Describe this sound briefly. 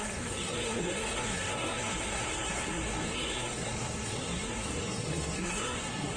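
Vehicle horns honking in busy road traffic.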